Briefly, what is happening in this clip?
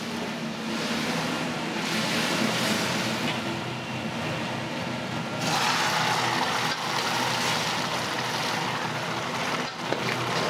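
Mapo tofu cooking in a wok over a gas wok burner: steady sizzling and bubbling under the burner's flame, with a burst of sizzle and steam as liquid hits the hot wok.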